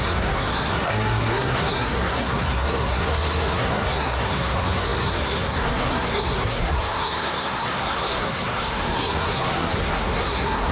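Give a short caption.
Honeybees buzzing at a beehive entrance: a steady low hum as foragers fly in and out past the hive.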